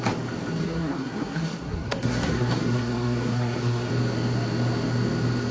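Refrigerator freezer running with a steady low hum; the freezer door opens with a few clicks about one and a half seconds in, and the hum is louder after that. The fan runs smoothly with no rattle, a sign that the ice that had built up around the freezer fan has been cleared.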